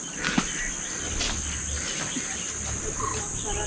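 Steady high-pitched drone of insects, with a few faint ticks.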